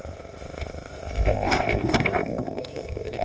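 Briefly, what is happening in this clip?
Underwater sound during hull cleaning.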